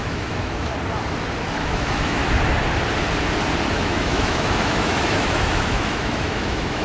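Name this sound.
ocean waves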